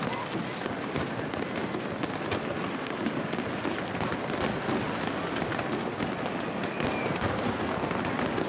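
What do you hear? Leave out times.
Aerial fireworks bursting in quick succession: a dense, unbroken run of bangs and crackles.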